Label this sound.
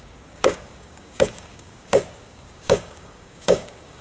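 saw and hatchet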